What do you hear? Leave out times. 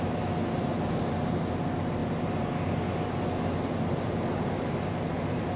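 Scania P410 truck's diesel engine running steadily under way, with road and tyre noise, heard from inside the cab. A faint steady whine sits above the drone through most of it.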